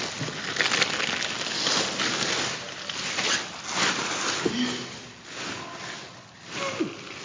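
Post office bags and packed orders rustling and crinkling as they are handled and moved, with a couple of short squeaks partway through.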